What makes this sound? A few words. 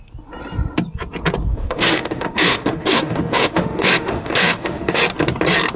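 ratchet wrench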